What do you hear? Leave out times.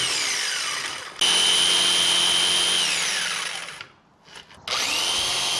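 Corded electric jigsaw (saber saw) cutting across the bottom of a boat's self-steering trim tab, in three runs.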